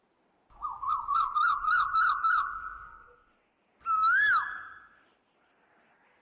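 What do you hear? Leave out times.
A bird calling loudly and close: single swooping whistled notes alternating with rapid trilled phrases, in a repeating sequence with short pauses between.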